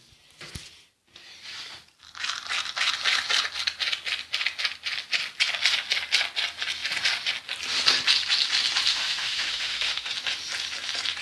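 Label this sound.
toothbrush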